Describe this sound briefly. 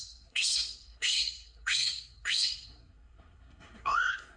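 Infant macaque crying.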